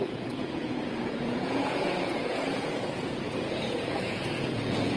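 Steady running noise of a motor vehicle engine, with a faint wavering hum and no sharp knocks.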